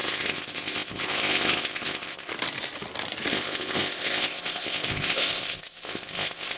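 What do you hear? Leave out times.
Plastic poly mailer bag crinkling and tearing as it is slit with a pocketknife and pulled off a cardboard shoebox. The rustle comes in bursts.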